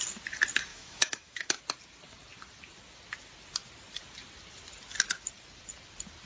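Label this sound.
cat kibble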